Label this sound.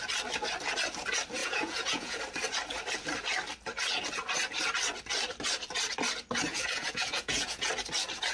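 stirring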